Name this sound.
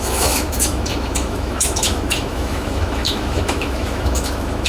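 eating noodles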